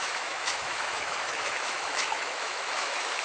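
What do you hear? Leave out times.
Shallow mountain river rushing steadily over stones, with a few faint ticks.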